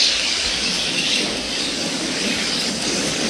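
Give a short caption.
Tropical rainforest ambience.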